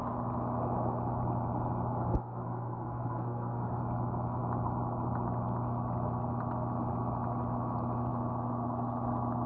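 Steady hum and water rush of reef-aquarium pumps heard through a microphone underwater in the tank, with two sharp knocks, one about one and a half seconds in and one near the end.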